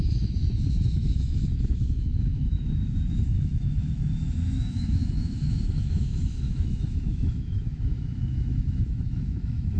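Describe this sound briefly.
Turbocharged diesel engine of a modified Thai long-tail racing boat running under way.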